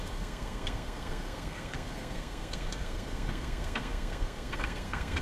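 Wet monofilament cast net being shaken out over a plastic tub: scattered light clicks and taps at irregular intervals, a few in quick runs, over a low steady rumble.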